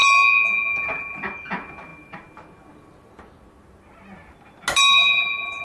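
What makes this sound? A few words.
bell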